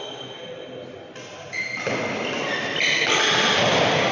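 Badminton doubles rally in an echoing sports hall: rackets hitting the shuttlecock and players' shoes moving on the court, busier and louder from about two seconds in.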